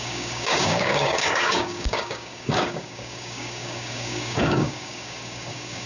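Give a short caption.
Electric kinetic log splitter's motor and flywheel humming steadily, with three loud bursts as the ram drives through and red oak splits.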